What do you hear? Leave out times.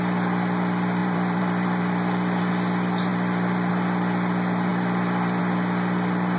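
Steady electrical hum from running aquarium equipment, under an even hiss of moving water and air bubbles.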